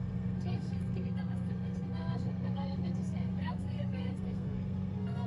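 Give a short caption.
Tractor engine running steadily, heard from inside the cab as a loud, constant low drone.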